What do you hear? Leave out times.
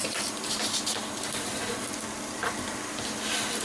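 Paper and card being handled and pressed down by hand on a craft mat: scattered light taps and brief rustles, over a faint steady hum.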